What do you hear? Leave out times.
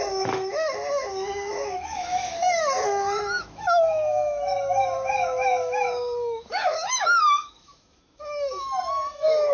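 Chinese Crested Powderpuff puppy howling, still learning how, along with a dog's howls played from a laptop. Long howls that slide down in pitch, at times two voices overlapping, with short breaks between.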